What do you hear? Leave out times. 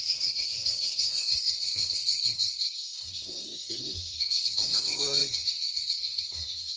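Recorded swiftlet calls played through tweeter speakers in a swiftlet house: a dense, continuous high chirping twitter.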